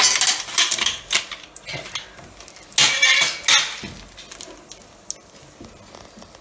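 A plastic ice cube tray being twisted so the cubes crack loose, giving a rapid run of sharp clicks and crackles, with a louder rattle and a sharp knock about two and a half to three and a half seconds in. This is ice going into the freshly curdled milk to stop the paneer from cooking further. After that come only faint ticks of a wooden spoon stirring the curds and whey in the steel pot.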